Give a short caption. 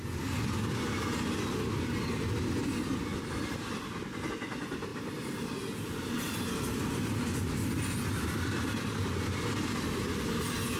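Double-stack intermodal freight train rolling past: steel wheels on the rails, with a steady rumble and repeated clicks as the wheelsets cross rail joints. The sound swells and dips as the container well cars go by.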